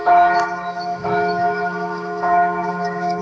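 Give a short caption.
Several church bells of the Benediktbeuern abbey church ringing together in a peal.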